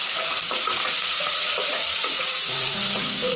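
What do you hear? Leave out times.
Chopped onion and garlic sizzling in hot oil in a pot while being stirred with a wooden spoon.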